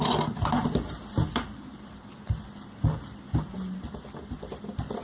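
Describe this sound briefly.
Large fabric scissors snipping through folded layers of patchwork cloth strips.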